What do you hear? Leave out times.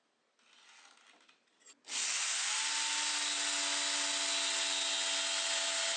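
Corded jigsaw cutting through a pine board.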